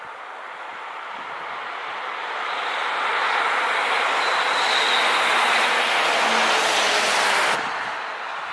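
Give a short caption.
Road traffic.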